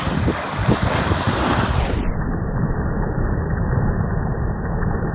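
Wind buffeting the microphone over water rushing and splashing along the hull of a sailing yacht under way in choppy sea.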